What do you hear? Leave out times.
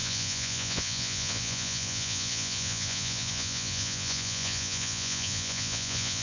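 Two pepper-seasoned steaks searing in oil in a hot skillet: a steady sizzle, with three sharp pops spread through it.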